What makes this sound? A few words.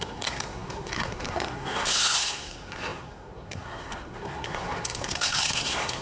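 coffee beans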